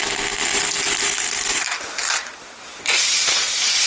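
Electric welding arc crackling and sizzling with a faint steady hum, stopping abruptly about one and a half seconds in. After a short break, a steady spray hiss with a few clicks follows.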